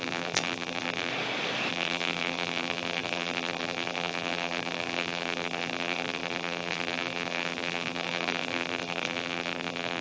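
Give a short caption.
Marinated salmon fillets sizzling steadily in hot oil in a frying pan over high heat, with a few sharp clicks of metal tongs against the pan.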